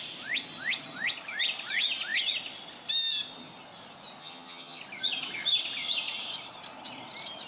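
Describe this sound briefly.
Northern mockingbird singing a long run of mimicked phrases, including imitations of northern cardinal and blue jay.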